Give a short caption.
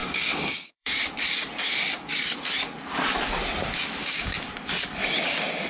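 Aerosol can of primer spraying in many short hissing bursts, one after another.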